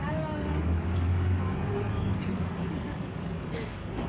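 Steady low rumble of a city bus's engine and running gear, heard from inside the passenger cabin, growing louder between about one and two seconds in.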